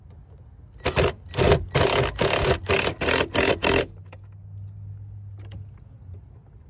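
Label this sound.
power wrench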